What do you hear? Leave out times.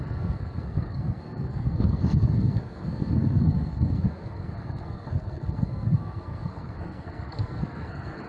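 Wind buffeting the microphone in irregular gusts of low rumble.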